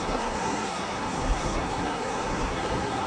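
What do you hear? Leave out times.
Water of a shallow mountain trout stream rushing over rocky riffles, loud and close.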